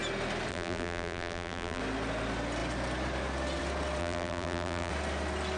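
Tractor engine running steadily under load, pulling a multi-bottom moldboard plough through dry soil.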